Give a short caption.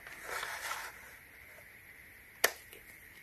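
Plastic parts of a handheld vacuum clicking and knocking as its unscrewed front housing is twisted and worked loose by hand. Many irregular sharp clicks come in uneven clusters.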